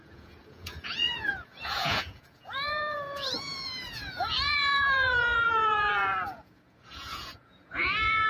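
Kittens stranded in a tree crying in distress: a run of high meows, the longest ones drawn out and falling in pitch, one about four and a half seconds in and another near the end. A brief noisy burst about one and a half seconds in.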